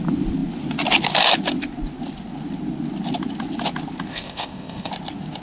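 Hands handling a winter fishing tip-up at an ice hole: faint rustling and small clicks, with a short burst of denser rustling and clicking about a second in, otherwise near silence.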